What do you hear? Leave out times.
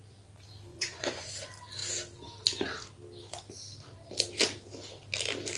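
A person chewing a crunchy snack: irregular crisp crunches, fairly quiet, with softer chewing between them.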